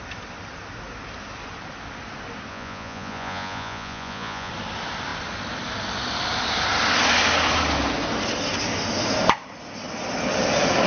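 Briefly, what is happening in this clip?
Tatra trams running on street track.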